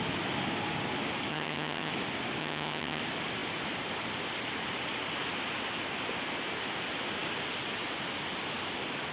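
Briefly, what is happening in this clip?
Small sea waves breaking and washing up a sandy shore.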